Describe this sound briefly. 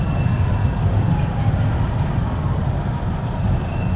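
Low, steady rumble of a long freight train rolling past.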